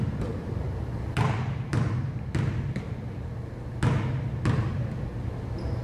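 A basketball bounced on a hard gym floor in short runs of dribbles about half a second apart, each bounce echoing in the hall.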